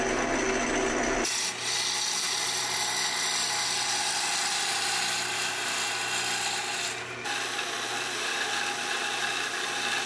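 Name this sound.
wood lathe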